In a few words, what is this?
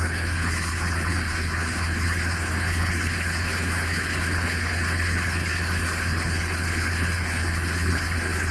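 motorcycle engine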